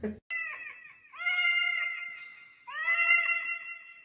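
Calico cat yowling into a karaoke microphone: three long, drawn-out calls at a steady pitch, coming out through the microphone's speaker with an echo effect.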